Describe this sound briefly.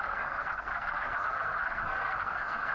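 Large chorus of wood frogs calling at a woodland pool: a dense, steady ruckus of overlapping croaks. It is the early-spring breeding chorus of the males.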